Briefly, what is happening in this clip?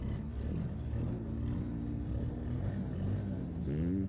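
ATV engine running close to the microphone, its pitch wavering.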